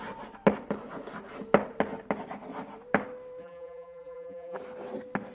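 Chalk writing on a blackboard: scratchy strokes broken by irregular sharp taps as the chalk strikes the board.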